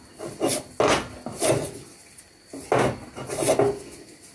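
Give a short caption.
Hands kneading and squeezing soft arepa dough of pre-cooked white corn flour and water in a bowl.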